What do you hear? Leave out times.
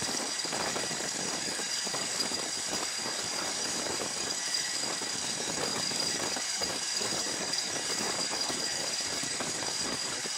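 Jet engines running on an aircraft carrier's flight deck: a loud, steady rush of noise with a constant high-pitched whine on top.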